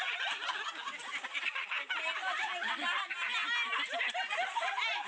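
A group of women laughing together, several voices overlapping in giggles and chatter.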